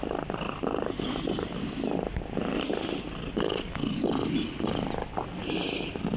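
Domestic cat purring close up, the purr swelling and fading with each breath, with rustling of fur against the microphone and one sharp click a little before halfway.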